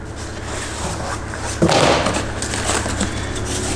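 Paper and cardboard packing being handled and rustled while a shipping box is unpacked, with one louder rustle about two seconds in.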